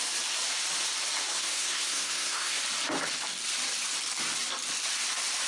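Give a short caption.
Aluminium foil crinkling and rustling as it is folded and pressed by hand around a joint of meat.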